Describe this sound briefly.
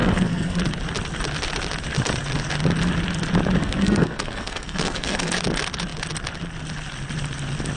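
Wind buffeting the camera microphone as a mountain bike rolls down a wet, muddy track in rain, with frequent rattles and knocks from the bike over rough ground.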